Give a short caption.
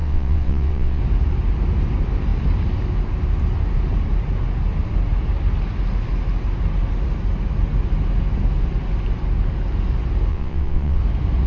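Low, steady rumble of a large container ship under way close by, mixed with wind buffeting the microphone.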